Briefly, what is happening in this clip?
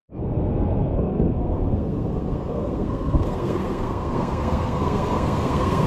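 Loud whitewater rapids rushing, heard close up on a body-mounted camera.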